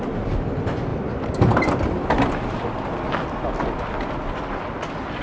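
Tram standing at the stop with its doors open: a steady low hum and rumble, broken by a few sharp knocks about one and a half, two and a half and three and a half seconds in.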